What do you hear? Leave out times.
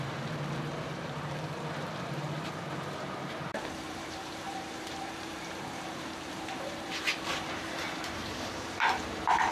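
Masala frying and sizzling steadily in a metal pot, with a spoon scraping and knocking against the pot's sides now and then as it is stirred.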